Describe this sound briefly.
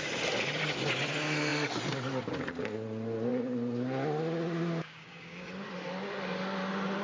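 Škoda Fabia Rally2 Evo rally car's turbocharged 1.6-litre four-cylinder engine driven hard on a gravel stage. It revs up and falls back again and again as it shifts through the gears, and the sound breaks off abruptly a few times.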